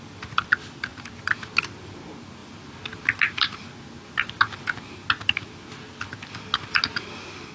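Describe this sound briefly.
Computer keyboard typing: faint, irregular single keystrokes with a few quick runs of keys, as shell commands and a password are typed.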